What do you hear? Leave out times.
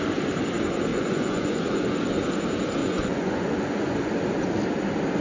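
Steady rushing outdoor noise.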